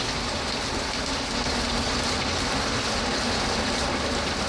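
Steady rain falling on a surface, an even hiss of rain with scattered individual drops ticking through it.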